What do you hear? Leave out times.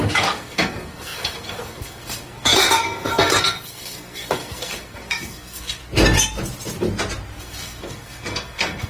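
Workshop clatter: irregular clanks and knocks of rubber hoses and hand tools being handled on a metal-topped work table, over a low steady hum.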